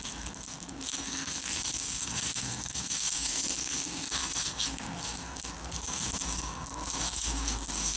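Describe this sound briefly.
A metal crochet hook working single crochet stitches in stiff, flat tape yarn close to the microphone: a steady run of small irregular rustles and clicks as the yarn is hooked and pulled through.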